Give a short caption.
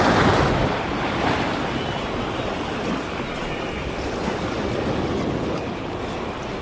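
Sea surf washing and breaking over rocks at the water's edge, with wind buffeting the microphone.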